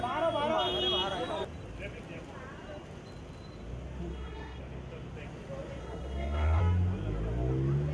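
Loud voices calling out over street traffic noise, followed by a low vehicle engine rumble that swells and rises in pitch in the second half.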